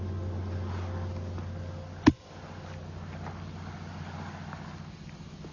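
A steady low hum, with one sharp, loud click about two seconds in and faint scattered ticks after it.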